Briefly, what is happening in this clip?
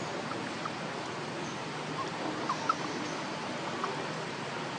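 Steady outdoor background hiss with a few short, faint chirps scattered through it.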